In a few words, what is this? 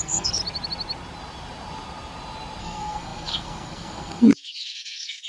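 house sparrow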